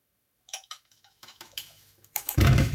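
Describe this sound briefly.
Two thumps.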